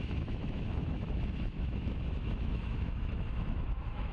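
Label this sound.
truck engine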